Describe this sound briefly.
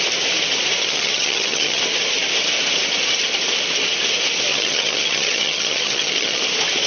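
Heavy rain pouring down onto wet paving and tables, a dense, steady hiss that does not let up.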